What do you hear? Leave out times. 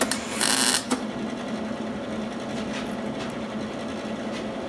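MIG (wire-feed) welder arc crackling in short bursts of stitch and tack welds on car body sheet metal, with pauses between welds and a longer break early on. A steady hum runs underneath.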